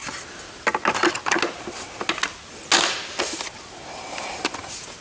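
Sharp clicks and knocks of a conveyor's feed-end cover cap and side-plate parts being handled and pressed into place on the conveyor frame: a string of light taps, then one sharp knock about two and a half seconds in.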